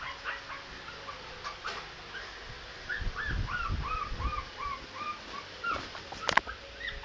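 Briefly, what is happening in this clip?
Shih tzu puppy howling in a string of short, high cries that rise and fall in pitch.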